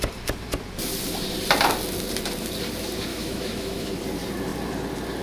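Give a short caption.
Stir-frying in a wok over a gas burner: a metal ladle clinks rapidly against the wok.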